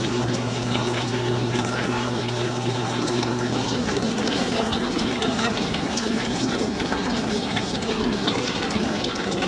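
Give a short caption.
Water steadily trickling and splashing in a tabletop model's fountain, the fake 'blood' streaming from a plaster bat's mouth into the cave below, over a steady low hum.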